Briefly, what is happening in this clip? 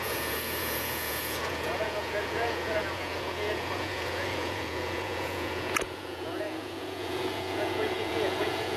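Lorry engine running a truck-mounted hydraulic loader crane as it unloads concrete blocks.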